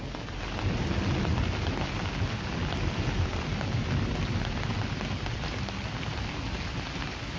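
Heavy rain pouring down onto flooded ground, with a deep rumble underneath. It swells up over the first second, then stays loud and steady.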